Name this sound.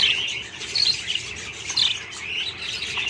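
budgie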